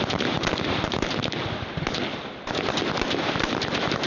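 Rifle fire from a firing line of several shooters at once: many sharp shots overlapping at irregular spacing, with a brief lull about halfway through.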